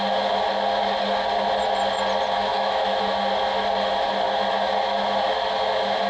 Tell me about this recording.
Inside a huge steel pipe, running on the canal, Ratibor strasse, Berlin, June 15th 2007. First recording of an hidden source of found sounds serie.